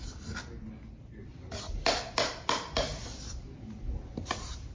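A metal spoon clinks: four quick sharp taps about two seconds in and two fainter ones near the end, as grated Pecorino Romano is spooned out of a ceramic bowl into a pan of spaghetti.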